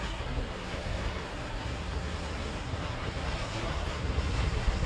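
Wind buffeting the microphone over the wash of waves, a patchy low rumble with a steady hiss above it, growing slightly louder toward the end.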